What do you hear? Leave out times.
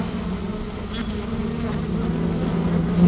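Honeybee colony buzzing as a steady low hum at the exposed combs.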